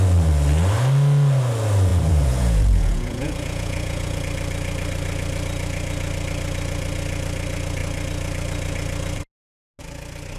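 Renault Kangoo's swapped-in 1.9 D diesel engine revved twice in quick succession, then settling to a steady idle. Near the end, after the sound cuts out for half a second, it is revved again. The engine sound is clean, with nothing wrong to be heard.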